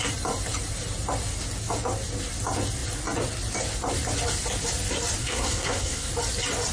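Metal slotted spatula stirring and scraping ginger-garlic paste and chopped vegetables frying in a stainless steel pot, with irregular scrapes and clinks one or two a second over a steady sizzle.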